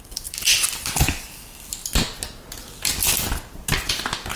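Thin plastic protective film being peeled and handled on a smartphone: a few short, quiet crinkles and clicks, scattered, with a small cluster about three seconds in.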